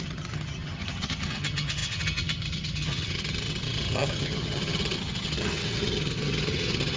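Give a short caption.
A racing vehicle's engine revving hard down a dirt track, its pitch climbing and shifting.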